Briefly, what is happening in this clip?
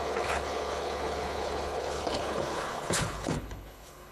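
Steady machine hum, likely the workshop's exhaust fan, under scattered knocks and clunks as the laser cutter is loaded.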